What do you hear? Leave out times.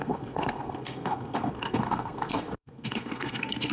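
Ice cubes clinking and rattling against a drinking glass as a straw stirs an iced matcha latte.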